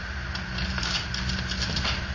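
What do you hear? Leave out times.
A John Deere compact excavator runs steadily with a constant high whine while it crushes the wooden framing and siding of a mobile home. The crushing comes in scattered bursts of cracking and splintering.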